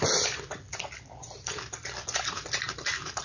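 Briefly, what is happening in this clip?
A pet pig crunching and chewing a raw carrot, with quick, irregular crunches throughout.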